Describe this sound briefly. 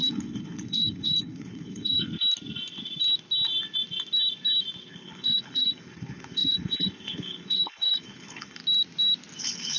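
DJI drone controller's return-to-home alert.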